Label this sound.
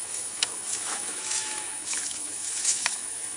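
car engine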